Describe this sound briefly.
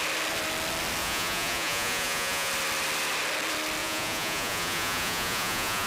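Honda Fireblade's inline-four engine running at road speed, its pitch rising and falling several times as the throttle opens and closes. Heavy wind rush on the microphone sits over it.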